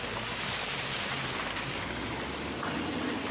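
Steady rushing of water flowing through the stream and flooded ford, with a brief sharper sound about two and a half seconds in.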